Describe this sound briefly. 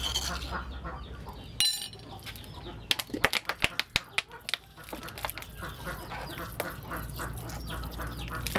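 Chickens clucking, over scattered clicks and knocks from raw pork being seasoned and mixed by hand in a plastic bowl.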